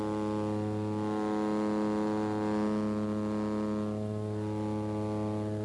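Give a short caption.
Airliner's engines droning steadily, heard from inside the cockpit on the takeoff roll.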